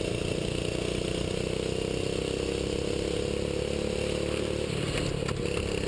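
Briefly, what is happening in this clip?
6.5 hp kart engine heard close up from a camera on the kart, running hard throughout a lap. Its pitch climbs slowly along the straights and drops sharply several times as the kart slows for corners.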